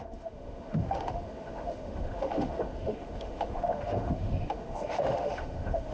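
Lake water slapping irregularly against a bass boat's hull, with wind buffeting the microphone and a steady hum underneath.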